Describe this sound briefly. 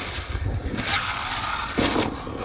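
Radio-controlled monster truck driving on dirt, its motor whining and rising and falling in pitch as it revs, with tyres scrabbling on the dirt.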